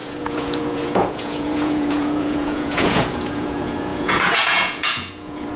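Kitchen handling sounds: a sharp knock about a second in, then scuffing clatter of cookware being moved about, over a steady low hum.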